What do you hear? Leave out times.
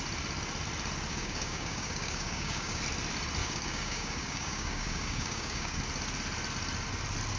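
An engine idling steadily at a constant speed, a low even hum that does not change.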